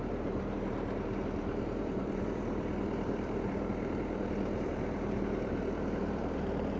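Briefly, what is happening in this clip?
Yanmar compact tractor's diesel engine running as its front loader works a log, the engine speed stepping up and down a few times.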